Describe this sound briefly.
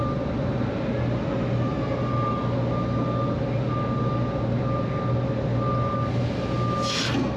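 A steady machine hum, with a high-pitched beep tone that sounds on and off in irregular stretches.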